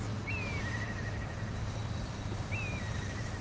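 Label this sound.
bird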